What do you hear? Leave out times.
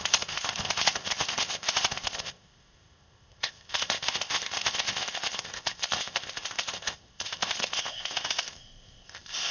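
1925 Remington Model 2 portable typewriter being typed on in fast runs of sharp keystrokes, with a few short pauses.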